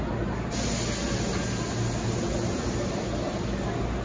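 Hankyu 3300-series commuter train standing at the platform with a steady low hum, then a sudden hiss of compressed air starts about half a second in and runs on for several seconds as the air brakes release for departure.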